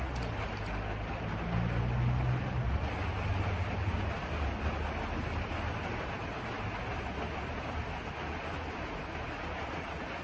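Steady rain, heard as an even hiss, with a low rumble beneath it for the first half.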